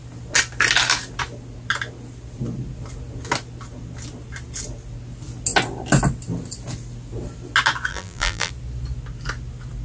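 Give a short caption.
Irregular sharp clicks and knocks as the plastic case of a Casio Algebra 2.0 calculator is pried apart and handled.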